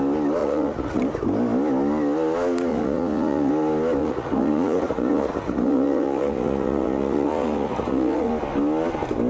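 2022 KTM 250 XC's two-stroke engine revving up and down as it is ridden, its pitch rising and falling with the throttle several times.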